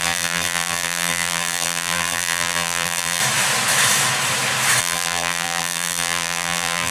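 Several hand-cranked wire lottery cages spinning together, their numbered balls tumbling and clattering inside in a dense, steady rattle that eases slightly near the end.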